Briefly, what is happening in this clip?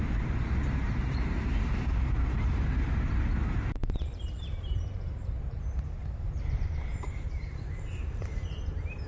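Outdoor ambience.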